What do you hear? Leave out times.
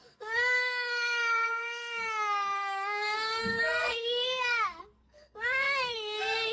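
A toddler crying: a short wavering sob.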